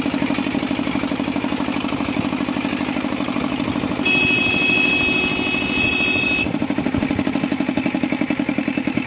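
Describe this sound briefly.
Engine of a passenger van running steadily with a fast, even chug.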